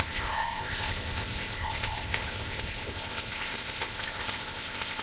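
Thin chicken breast fillet sizzling steadily in a frying pan on a gas stove, with small scattered crackles.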